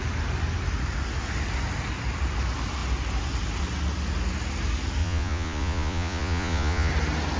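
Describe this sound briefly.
Road traffic going by.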